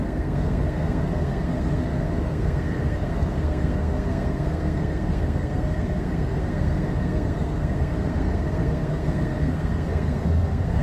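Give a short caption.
Scania L94UB city bus with a ZF Ecomat automatic gearbox, heard from inside the cabin.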